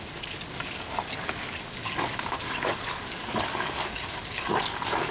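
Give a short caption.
Water dripping off a rock overhang onto wet ground: scattered, irregular drops over a faint steady wash of running water.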